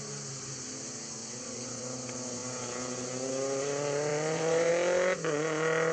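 Renault Clio Group A rally car's engine pulling hard up a climbing stage road, revs and loudness rising steadily as it approaches. About five seconds in there is a quick upshift, a brief break in the sound, and then the revs climb again from a slightly lower pitch.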